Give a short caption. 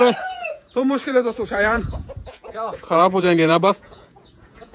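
Chickens clucking: quick runs of short repeated clucks.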